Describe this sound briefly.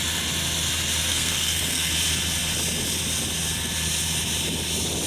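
New Holland T7040 tractor's diesel engine running steadily under load as it pulls a Horsch Pronto 6DC seed drill, a constant low drone with an even hiss over it.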